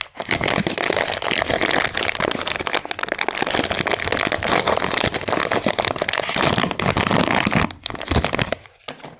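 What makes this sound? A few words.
soap wrapper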